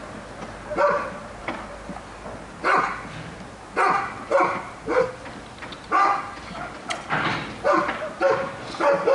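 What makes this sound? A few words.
dog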